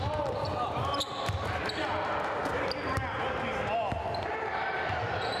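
Live court sound of a basketball game: sneakers squeaking on the hardwood floor and the ball bouncing, with players' and spectators' voices in the gym.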